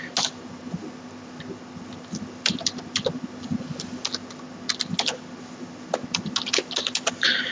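Computer keyboard being typed on: faint, irregular key clicks in short runs with pauses between.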